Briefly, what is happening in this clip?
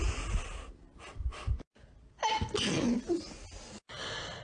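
People sneezing, several separate sneezes. A run of quick, short breaths comes first.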